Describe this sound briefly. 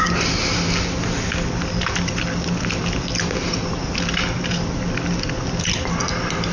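Close-miked chewing and lip smacking on a mouthful of pasta in Alfredo sauce: scattered wet mouth clicks and smacks.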